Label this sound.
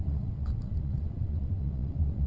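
metal detector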